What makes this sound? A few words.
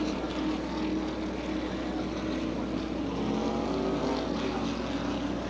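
race car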